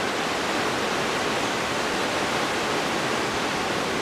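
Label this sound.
rapids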